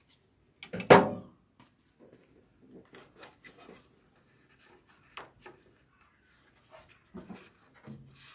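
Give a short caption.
Hands fitting a cardboard template against the sheet-steel bulkhead of a car's engine bay.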